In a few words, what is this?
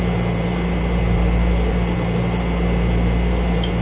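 machine hum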